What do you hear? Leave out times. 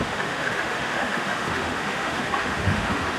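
A shallow mountain stream flowing over granite rocks, a steady, gentle rushing of water.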